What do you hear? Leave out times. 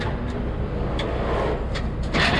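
A heavy truck's diesel engine running steadily.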